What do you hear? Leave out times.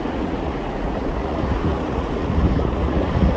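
A small stream's water rushing and splashing in a steady wash.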